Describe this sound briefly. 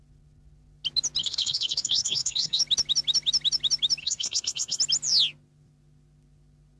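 European goldfinch singing.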